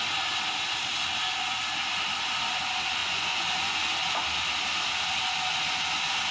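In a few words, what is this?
band saw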